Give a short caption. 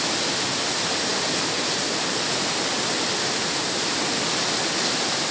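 River rapids rushing steadily over boulders close by, a continuous loud whitewater noise.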